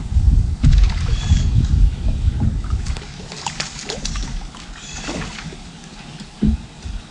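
Small fishing boat on the water: wind rumbling on the microphone with light clicks and handling knocks, and a single dull thump near the end. A bird calls twice in the background.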